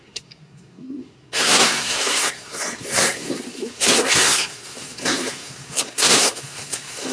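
Thin plastic bag crinkling and rustling as a football helmet is handled and slid into it. It starts suddenly about one and a half seconds in and goes on unevenly, louder and softer by turns.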